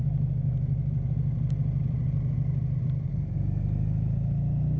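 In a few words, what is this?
trike engine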